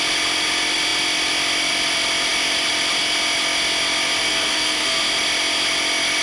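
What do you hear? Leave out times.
Bulkon hermetic refrigerant compressor, its shell cut open, running with no oil: a loud, steady mechanical noise with several constant tones over a dense high hiss, the sound of a compressor being run dry to destruction.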